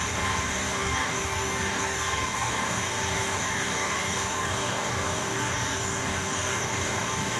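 Harrison Alpha 400T CNC lathe running, its spindle turning an aluminium bar while the tool takes an automatic parallel-turning pass. A steady machine hum with several steady high tones over it.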